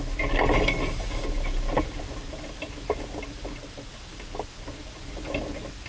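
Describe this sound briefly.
Wind buffeting the camera's microphone, with a scattered run of light knocks and clicks from tennis balls being hit and bouncing on a hard court.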